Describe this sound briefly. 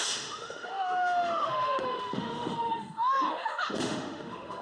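Fireworks.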